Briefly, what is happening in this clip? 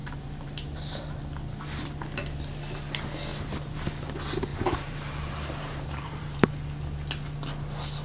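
Cutlery and dishes clinking with scattered small clicks and eating noises during a meal, over a steady low hum.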